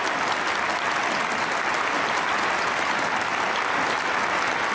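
Audience applauding: many people clapping together in a steady, even round of applause.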